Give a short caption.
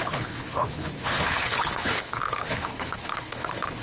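Guinea pigs gnawing and crunching a raw carrot: quick, irregular crunches and clicks.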